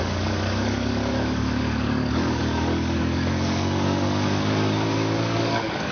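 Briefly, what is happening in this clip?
Honda Super Cub C125's single-cylinder four-stroke engine and exhaust on the move: it pulls away, its pitch climbing and dropping back at each of three gear changes.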